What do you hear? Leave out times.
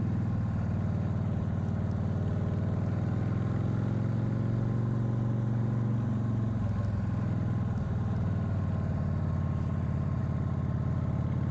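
Chopper motorcycle engine running at a cruise while the bike is ridden, heard from the handlebars. It holds a steady low note that drifts up and down a little with the throttle.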